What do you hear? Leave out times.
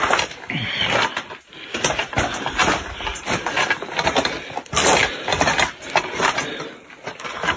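Footsteps crunching and scraping on loose rock and gravel in a mine tunnel, irregular and continuous, mixed with rustling from handling the camera.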